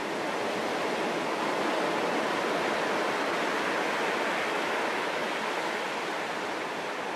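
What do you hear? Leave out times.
Heavy typhoon surf.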